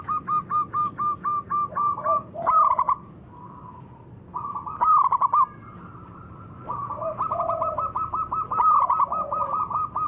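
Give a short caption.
Zebra dove (perkutut) cooing loudly, phrase after phrase: each phrase is a quick run of rattling staccato notes that ends in a few louder, fuller coos.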